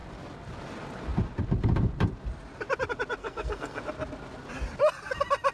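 Heard from inside a car: a steady rush of water over the windshield with a few low thumps, then a high-pitched voice in quick repeated cries about halfway through and again near the end.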